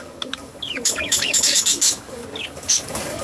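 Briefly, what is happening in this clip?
A flock of budgerigars chattering and chirping in many short, high calls: the courtship and mating chatter of breeding budgies.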